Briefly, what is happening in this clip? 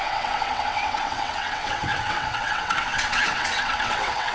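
Battery-powered Lego Duplo toy train's small electric motor whining steadily as the engine runs along the plastic track, with scattered clicks and rattles.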